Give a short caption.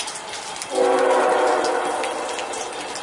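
Locomotive horn sounding two long blasts.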